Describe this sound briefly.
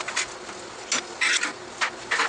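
Wire-feed welder laying short tack welds on steel tubing.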